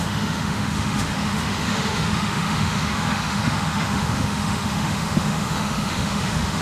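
Combine harvester running while cutting grain, its engine and threshing machinery making a steady low mechanical hum.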